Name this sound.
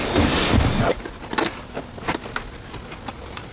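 car interior trim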